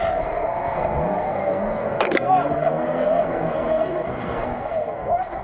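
Off-road 4x4 engine running under load while stuck in deep mud, revving up between about a half and two and a half seconds in, over a steady whine. There is a single sharp click about halfway through, and voices call out around it.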